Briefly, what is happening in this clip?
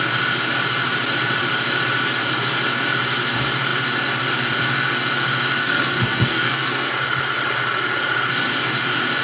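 Electric stand mixer motor whirring steadily as it beats egg-white protein batter on low speed.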